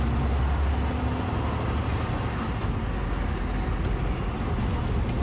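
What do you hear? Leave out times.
Inside the cab of a Volvo semi truck on the move: steady diesel engine drone and road rumble.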